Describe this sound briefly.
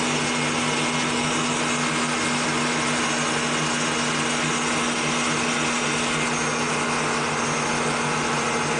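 Electric stand mixer running steadily, whipping marshmallow (zefir) mass: a constant motor hum with a whir over it.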